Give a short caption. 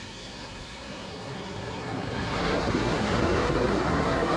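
Surf breaking on the shore.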